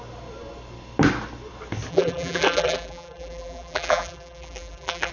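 Kitchen handling sounds over a steady low hum: a plastic batter bowl set down on a stone counter with one sharp knock, then a metal spoon clattering and scraping against the bowl, and a few light clicks as chocolate chips are dropped onto the batter.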